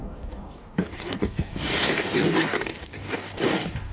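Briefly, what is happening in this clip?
Loose screws and scrap metal clattering and clinking as they are rummaged through and shifted, in three busier spells of rattling with single clicks between.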